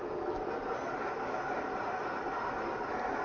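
Roland CAMM-1 GS-24 vinyl cutter running as it cuts a sheet of heat transfer vinyl: a steady mechanical whir with a faint high whine, starting a moment in.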